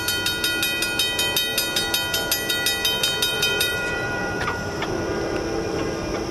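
Railroad grade crossing bell ringing rapidly, about five strikes a second, while the gate arm lowers. It stops about three and a half seconds in, once the gate is down, leaving a steady low rumble.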